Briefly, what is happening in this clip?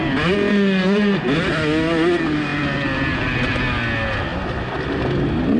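KTM SX 150 two-stroke motocross bike engine at race pace, revving up and dropping back again and again as the rider accelerates, shifts and rolls off around the track.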